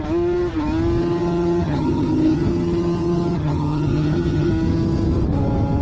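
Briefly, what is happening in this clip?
Yamaha Banshee ATV's two-stroke twin engine revving hard under load. The pitch climbs and falls again and again with shifts and throttle.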